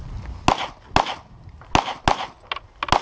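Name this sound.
pistol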